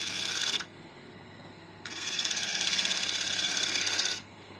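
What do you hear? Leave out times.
Turning tool cutting a spinning wood blank on a Laguna 1836 wood lathe.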